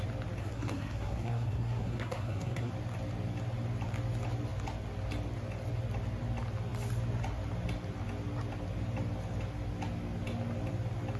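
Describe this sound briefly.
A sheet of paper being handled, folded and pressed flat by hand.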